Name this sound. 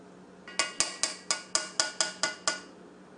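spatula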